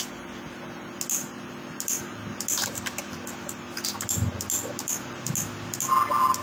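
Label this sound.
mouse and keyboard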